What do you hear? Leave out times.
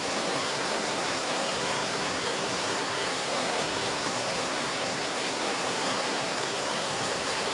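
Mountain stream cascading over boulders.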